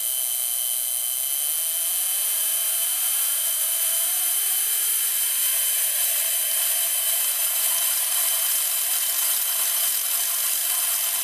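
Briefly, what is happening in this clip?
High-voltage DC corona and spark-gap setup running with a steady high-pitched whine and hiss.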